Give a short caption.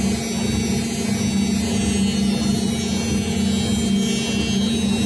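Whirlpool FL5090/A front-loading washing machine in its final spin, the drum turning at high speed. The motor gives a steady whine over the drum's hum.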